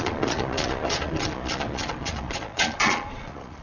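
Hand ratchet clicking rhythmically, about three clicks a second, as it undoes a bolt holding the front wing on, ending with a louder metallic clink about three seconds in.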